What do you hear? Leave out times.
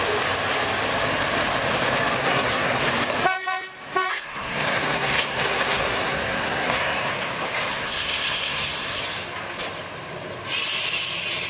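BR Class 03 diesel shunter's Gardner eight-cylinder diesel engine running as the locomotive moves past along the track.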